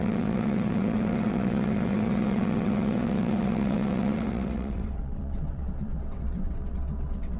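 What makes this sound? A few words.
vehicle engine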